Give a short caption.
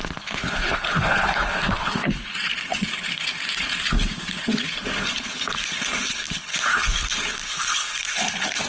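Underwater ambience heard through a camera housing.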